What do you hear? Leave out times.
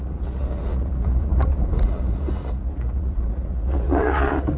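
Inside a car on a wet road: steady low engine and tyre rumble.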